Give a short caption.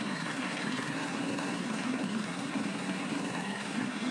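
Outboard motor idling steadily.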